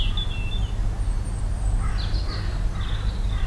I was on my way to work when I noticed the sound of a Woodpecker up in the trees above the high wall to my left. Leant against the wall and listened to the woodpecker, then noticed that on the other side of the path, beyond the fence, someone was doing some sort of DIY. So you can hear on the one side the woodpecker and on the other side of the path, occasional hammerings and saw-rippings. You can also hear distantly the traffic of London Road; Crows; many other birds; and the occasional cyclist or walker using that path. It is a great path and I love walking on it. Often hear Robins, too.